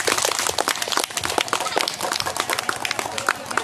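Audience clapping: many irregular sharp claps throughout, with crowd voices underneath.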